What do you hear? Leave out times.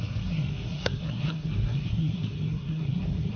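Steady low rumble.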